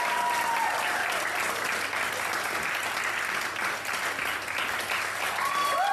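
Small audience applauding, with whoops and cheers rising up near the end.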